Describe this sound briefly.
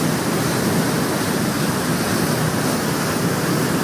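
Steady rush of wind over the microphone and churning water from a moving ferry's wake, heard from the open deck, with a low rumble underneath.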